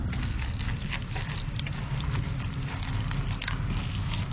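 Bare hands squeezing and kneading wet palmyra palm fruit pulp and fibres in a steel bowl: irregular wet squelches and sticky smacks, over a steady low hum. The pulp is being worked free of the fibres without added water so that it comes out thick.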